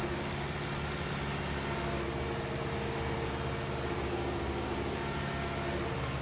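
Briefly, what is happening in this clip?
Ursus C-360 tractor's four-cylinder diesel engine running steadily under load while pulling a cultivator through the soil, heard from the driver's seat.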